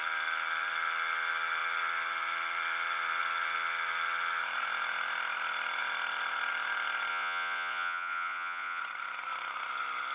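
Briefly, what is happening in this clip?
Small 80cc two-stroke engine of a motorized bicycle running while the bike is ridden.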